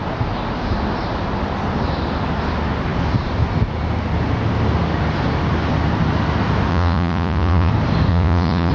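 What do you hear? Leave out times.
Steady street traffic noise, a continuous rush of passing vehicles.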